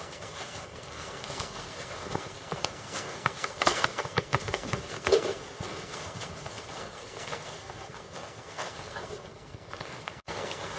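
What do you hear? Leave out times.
Rustling of a fabric boat carry bag and its webbing straps as they are handled and loosened: a run of scattered light rustles, rubs and taps.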